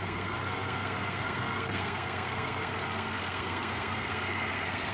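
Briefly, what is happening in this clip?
Hitachi excavator's diesel engine running steadily as the machine swings and dumps soil into a dump truck.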